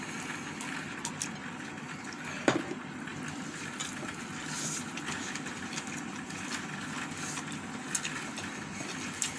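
Steady, even background noise like a running fan or room machine, broken by a few sharp clicks, the loudest about two and a half seconds in and another near the end.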